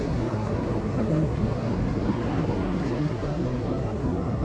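Steady wind noise on the microphone, with surf washing on the beach beneath it.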